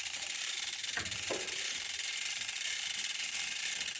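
Ratchet of the hand-worked winch on a missile hoisting gear clicking rapidly and steadily as it lifts an RBS 15 missile up to a Gripen's wing hardpoint.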